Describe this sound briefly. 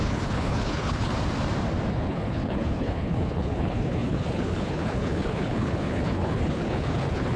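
Loud, steady rush of falling water from Niagara Falls, its tone shifting abruptly a few times.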